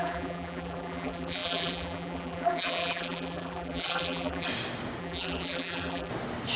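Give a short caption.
Martial-arts sparring contact.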